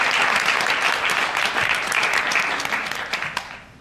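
A roomful of people applauding, dense clapping that dies away about three and a half seconds in.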